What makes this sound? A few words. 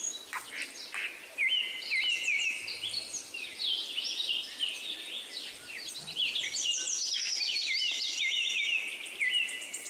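bird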